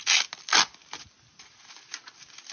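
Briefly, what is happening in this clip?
Plastic bubble wrap being pulled and torn off a new heater core, crinkling and crackling.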